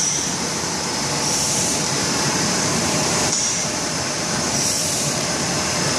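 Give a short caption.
MTM RIZE 108E automatic film laminating machine running: a steady, loud machine noise.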